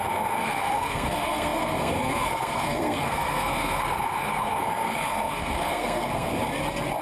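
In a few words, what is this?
car tires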